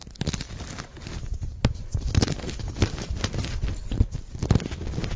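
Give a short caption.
Hands squeezing and crushing blocks of dyed gym chalk, a dense run of crunching and crackling as the blocks break into crumbs and powder.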